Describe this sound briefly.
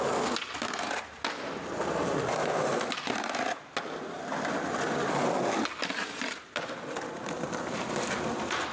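Skateboards rolling on rough pavement, with many sharp clacks of tail pops and landings. Trucks grind and slide along the edge of a concrete ledge on the stairs.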